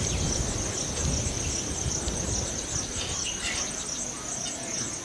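Insects chirping, a continuous high-pitched trill that pulses steadily, over a low rumble.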